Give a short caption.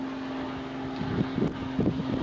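A steady, even-pitched engine drone, with scattered short knocks and clatters over it.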